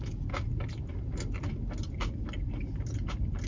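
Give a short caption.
Close-up chewing of a sub sandwich after a bite: irregular small wet mouth clicks and squishes, over a steady low hum.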